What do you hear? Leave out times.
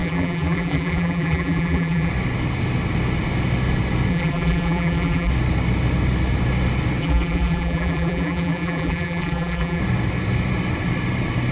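Cessna 172's piston engine and propeller running steadily, heard inside the cockpit.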